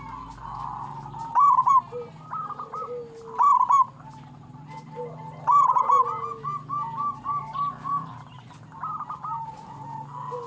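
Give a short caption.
Zebra doves (perkutut) cooing over and over.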